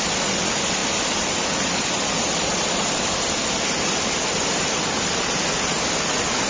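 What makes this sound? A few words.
floodwater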